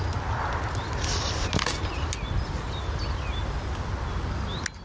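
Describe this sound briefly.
Outdoor ambience: small birds chirping now and then over a low wind rumble on the microphone, with a few sharp clicks.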